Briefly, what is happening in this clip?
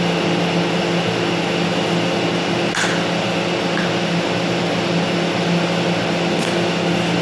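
Steady hum of a fan or running equipment, holding several even tones.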